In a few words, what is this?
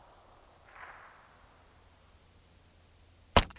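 pistol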